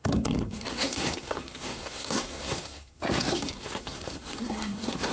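Rummaging in a black plastic garbage bag: the bag and plastic wrappers rustle and crinkle, with small items knocking together. It starts abruptly, with a second loud burst of handling about three seconds in.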